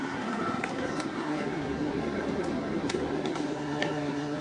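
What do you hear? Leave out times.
A TYM T25's 25 hp diesel engine runs steadily while its front grapple pushes into a brush pile, with branches cracking and snapping.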